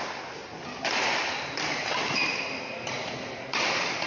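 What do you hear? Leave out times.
Badminton racket strings striking a shuttlecock again and again in a rally.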